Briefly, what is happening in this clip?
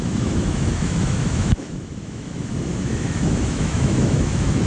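Wind buffeting the camera microphone in gusts, over the steady wash of ocean surf.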